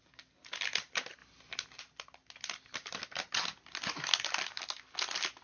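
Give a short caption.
Plastic packaging crinkling as it is handled.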